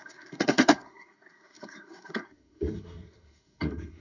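A quick run of sharp knocks and clicks, then two dull thumps, each trailing a short low rumble.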